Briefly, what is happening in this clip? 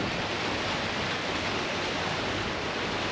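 Churning wake water behind a sailing catamaran under way: a steady rush of foam and breaking water.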